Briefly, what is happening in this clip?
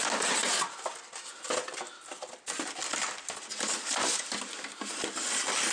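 Cardboard packaging scraping, rustling and crinkling in irregular bursts, with short clicks, as a large plastic toy body is worked loose from its cardboard box inserts.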